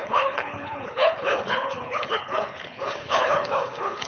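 Dog barking in repeated bouts, loudest near the start, about a second in and about three seconds in.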